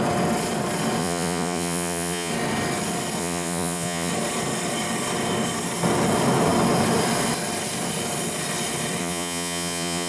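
Gouge cutting a spinning log of hard, long-seasoned Osage orange on a wood lathe: a steady rough scraping hiss of the cut over the lathe's running. It stops abruptly at the very end.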